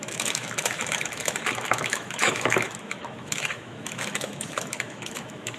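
Parchment baking paper crinkling and crackling as hands pull and fold it around a slab of fudge. The crackling is dense and loudest around the middle, then thins to scattered crackles.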